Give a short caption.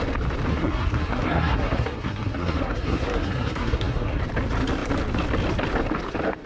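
Mountain bike rolling fast over a loose gravel trail: tyres crunching on stones and the bike clattering, under heavy wind rumble on the camera's microphone.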